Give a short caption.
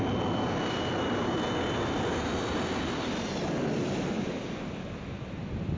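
Airliner coming in low overhead to land.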